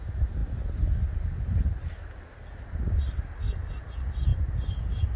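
Wind rumbling on the microphone over a faint, steady hiss of propane flowing from a 20 lb tank through a refill adapter hose into a 1 lb bottle, which is still filling. From about halfway through come several small clicks and scratches of the brass adapter and bottle being handled, the sharpest one near the end.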